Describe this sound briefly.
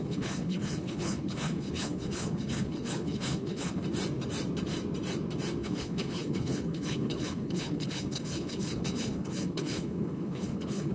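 Farrier's hoof rasp filing a horse's hoof wall in quick, repeated back-and-forth strokes.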